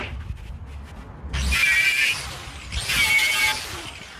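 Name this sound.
angle grinder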